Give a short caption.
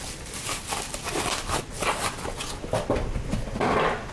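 Packaging rustling and crinkling as it is handled and dug through, in irregular strokes.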